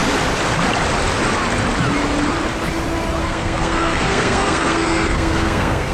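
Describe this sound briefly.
Ocean surf.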